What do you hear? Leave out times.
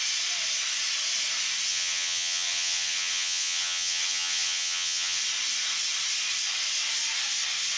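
Handheld compressed-air spray gun hissing steadily as it sprays a chrome coating onto a glass goblet.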